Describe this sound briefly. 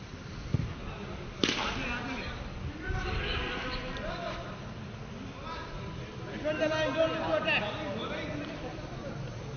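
Players' distant shouts and calls across a football pitch, with several sharp thuds of the ball being kicked.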